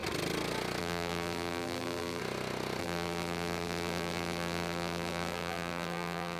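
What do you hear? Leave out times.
Gasoline engine of a Ditch Witch 1020 walk-behind trencher running steadily.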